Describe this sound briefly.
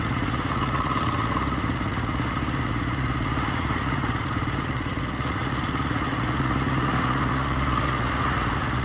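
Motorcycle engine running steadily while riding, with a steady rushing noise over it.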